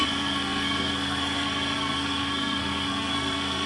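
SIEG SC2 mini lathe running with a brass workpiece spinning in the chuck: a steady motor hum with a whine from the drive over it, settling to a constant speed about a quarter second in.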